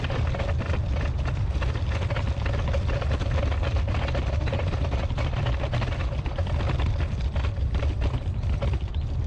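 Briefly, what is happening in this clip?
Footsteps of someone walking, over a steady low rumble.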